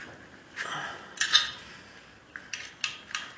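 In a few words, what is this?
metal tools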